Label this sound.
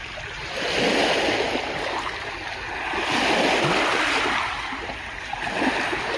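sea waves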